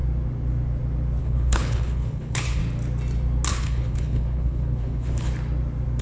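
A few short crisp snaps and rustles as the large communion wafer is broken and the chalice and bread are handled on the altar, over a steady low hum.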